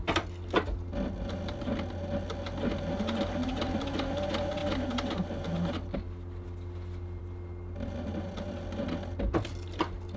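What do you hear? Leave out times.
Cobra Class 3 leather sewing machine (harness stitcher) stitching through thick vegetable-tanned leather, a rapid steady run of needle strokes over a constant motor hum. The stitching stops briefly several times while the motor hum carries on.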